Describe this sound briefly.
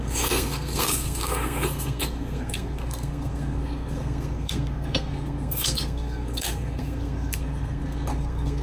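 Sparse small clicks and crackles of shrimp and crab-leg shells being peeled and handled by hand, with quiet eating sounds, over a steady low hum.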